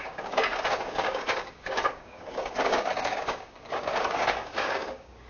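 A large toy truck rattling and clattering as it is rolled over the floor, in several runs of about a second each with short pauses between.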